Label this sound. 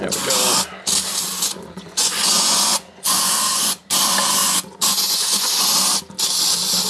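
aerosol spray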